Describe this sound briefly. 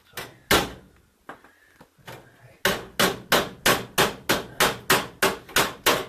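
Hand hammer striking the sheet metal of an Aston Martin DBS V8's outer sill: a few separate blows.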